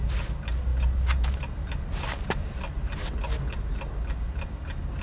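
A clock ticking steadily, about three ticks a second, over a low room hum.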